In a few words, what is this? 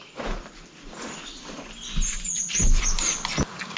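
gear handling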